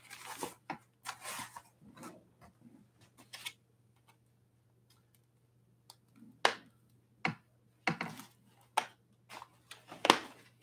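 Foam and plastic packaging rustling and scraping as it is pulled off an e-bike's fork, with a handful of sharp clicks and snaps in the second half.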